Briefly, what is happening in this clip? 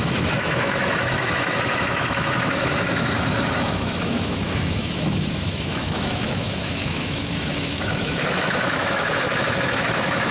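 Steady machinery noise with water spilling, as a dam's steel spillway flap gate is worked by its hydraulic hoists.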